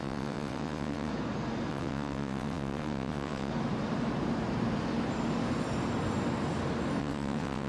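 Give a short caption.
Kyushu Shinkansen 800-series train pulling slowly into the platform.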